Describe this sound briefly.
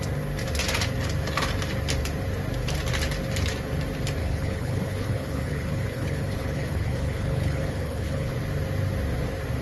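Water with ramen noodles boiling in a pan on a gas stove: a steady low rumble.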